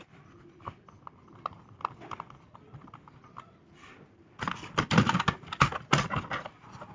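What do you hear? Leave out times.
Handling noise from a plastic LED emergency light case being opened and worked on: many scattered clicks, knocks and rustles of plastic parts and wires.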